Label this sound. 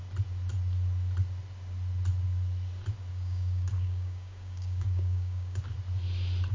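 computer mouse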